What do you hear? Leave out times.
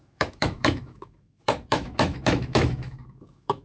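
Sharp knocks and cracks as a worn heel block is levered and pried off a shoe with a metal tool.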